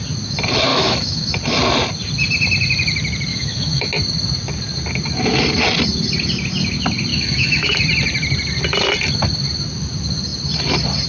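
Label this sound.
chainsaw file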